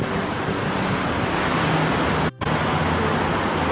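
Steady road traffic noise from passing vehicles, with a low engine hum under an even rush. The sound cuts out for a moment about two and a half seconds in.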